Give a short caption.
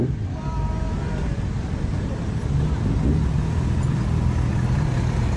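Busy street traffic: car and lorry engines running close by, with voices and shouts from a crowd along the road.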